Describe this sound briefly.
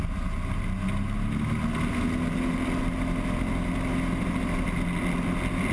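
Single-engine Cessna's piston engine and propeller running, with wind rush on the wing-mounted camera.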